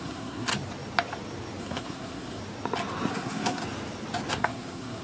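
A handful of faint, sharp metal clicks, irregularly spaced, as a small throttle lever is handled and worked onto the splined throttle shaft of a Simms diesel injector pump.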